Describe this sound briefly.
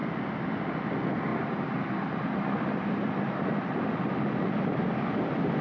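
A Marine light armored vehicle (LAV) running steadily while driving on sand, heard from on board.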